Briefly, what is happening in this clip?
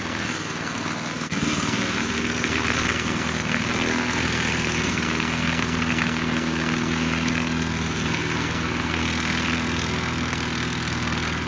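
Walk-behind lawn mower's petrol engine running steadily under load, its tone and level shifting abruptly a few times.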